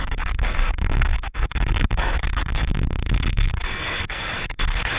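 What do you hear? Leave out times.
The four Pratt & Whitney TF33 turbofan engines of a Boeing E-3A Sentry AWACS on final approach.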